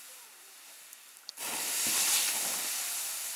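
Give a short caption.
Water poured onto a campfire's hot coals, hissing as steam rises and fading away.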